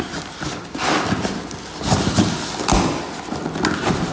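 Cardboard packaging scraping and rustling with several knocks as a boxed aluminium intercooler is shifted and tugged in its box; the loudest, sharpest knock comes about three seconds in.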